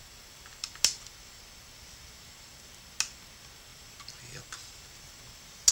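Sharp clicks and taps of small hard parts being handled inside an opened netbook: four in all, the loudest about a second in and just before the end.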